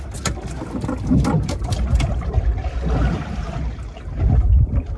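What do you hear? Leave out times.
Wind rumble and boat noise, with repeated knocks and rattles on the boat as a freshly caught snapper is landed and handled.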